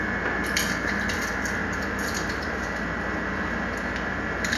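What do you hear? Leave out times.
A few light clicks and taps from hands handling a plastic push-button box and its cable.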